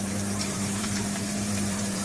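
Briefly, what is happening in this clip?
Whole needlefish shallow-frying in oil in a frying pan: a steady sizzle with occasional small pops and crackles.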